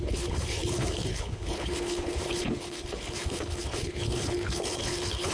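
Boat engine idling with a steady hum, under a low rumble of wind and water along the hull. A few light clicks and knocks come through, the sharpest a little under two and a half seconds in.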